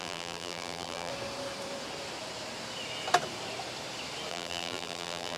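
Steady open-air background noise aboard a river sailing ship, with one sharp knock about three seconds in.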